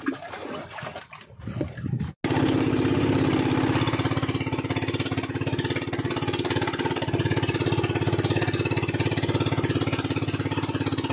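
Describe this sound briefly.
Small engine of a motorised outrigger fishing boat running steadily under way.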